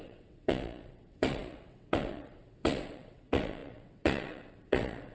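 Mallet blows at a steady pace, about three every two seconds, each with a short fading ring, driving a frozen chum log out of a PVC pipe. The log is not yet moving.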